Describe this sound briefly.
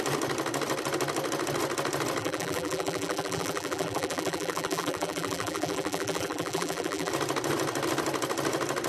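Electric sewing machine running steadily at speed, a fast, even clatter of needle strokes as it sews a three-step zigzag stitch through coiled fabric-wrapped rope.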